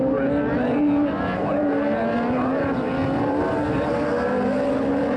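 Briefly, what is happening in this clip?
A pack of dwarf race cars, their motorcycle engines revving hard.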